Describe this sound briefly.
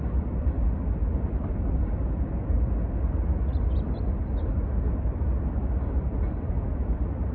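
Steady low rumble of a slow-moving Norfolk Southern manifest freight train's cars rolling across a stone arch bridge at a distance, with a few faint high clicks now and then.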